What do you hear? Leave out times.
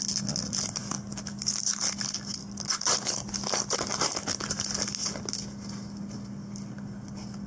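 Foil wrapper of a trading card pack crinkling and tearing as it is ripped open by hand.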